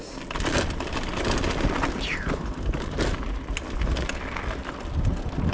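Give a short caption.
Mountain bike riding down a dirt flow trail: wind rushing over the microphone and tyres rumbling on packed dirt, with scattered knocks and rattles from the bike.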